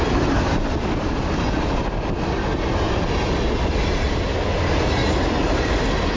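Tank cars and covered hoppers of a long CSX freight train rolling past close by at about 42 mph, a steady, loud rolling noise of steel wheels on rail.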